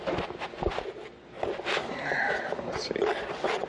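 Footsteps and a quick, irregular run of knocks and clicks as someone moves about and handles things.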